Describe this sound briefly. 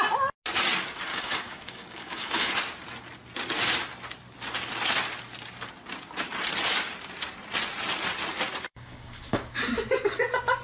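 People laughing in short bursts.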